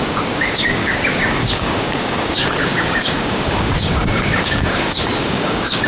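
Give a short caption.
Small birds chirping outdoors: many short, high chirps over a steady background hiss.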